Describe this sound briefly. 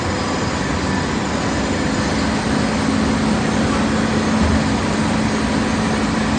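Horizontal hydraulic baler running: a steady machine hum with a few held tones over a constant mechanical noise, some of the tones coming and going along the way.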